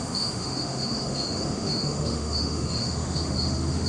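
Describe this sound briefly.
Rainforest insect chorus: one insect chirps over and over at a single high pitch in a steady, even rhythm, while fainter, higher buzzing from other insects comes and goes.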